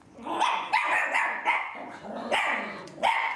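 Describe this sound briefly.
Shih Tzu puppies barking in repeated quick runs of high yaps, about eight bursts with short pauses between them.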